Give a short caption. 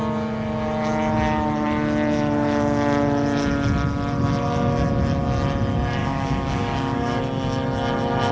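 Radio-controlled model airplane flying overhead, its engine and propeller giving a steady buzzing note that rises and falls with throttle and manoeuvres.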